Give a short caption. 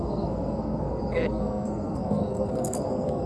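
Low, indistinct talking over a steady outdoor background rumble, with a few brief high chirps and faint clicks.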